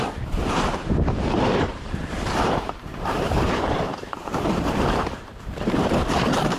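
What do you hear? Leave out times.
Skis hissing through fresh powder snow, with wind rushing over the microphone.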